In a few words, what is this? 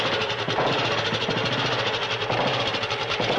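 motorcycle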